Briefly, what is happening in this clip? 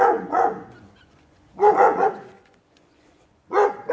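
A dog barking in short groups.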